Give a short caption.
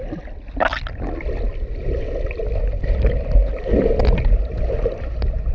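Churning seawater heard from below the surface through a waterproof camera housing.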